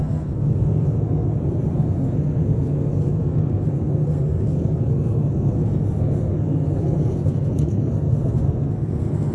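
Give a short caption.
Steady low rumble of a Boeing 787-9's cabin in cruise, the noise of airflow and engines heard from a passenger seat.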